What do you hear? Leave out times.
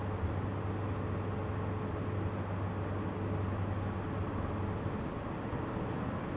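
Cabin noise of a 2009 ARBOC SOM bus under way: the GM Duramax 6.6 L V8 turbodiesel drones along with steady road and rattle noise.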